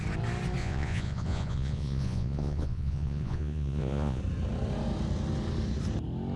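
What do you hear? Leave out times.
ATV engine idling close by, with the engine note dropping and rising again in places and its level stepping up and down a few times.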